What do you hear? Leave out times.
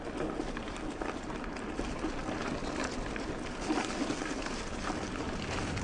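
Dense, irregular crunching and crackling of dry eucalyptus leaves and twigs under a mountain bike and riders moving through a plantation.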